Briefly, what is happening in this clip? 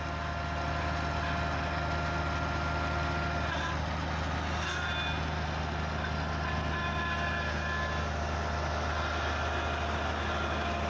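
Minneapolis-Moline G1050 tractor's six-cylinder LP-gas engine idling steadily.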